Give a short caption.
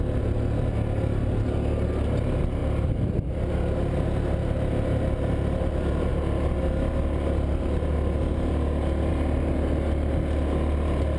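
Yamaha Rhino side-by-side's single-cylinder engine running steadily while driving along a dirt track.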